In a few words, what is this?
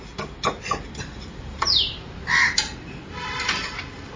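ratchet spanner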